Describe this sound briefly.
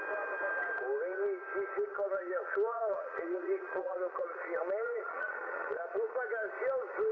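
Yaesu FT-450 transceiver receiving on the CB band in upper sideband.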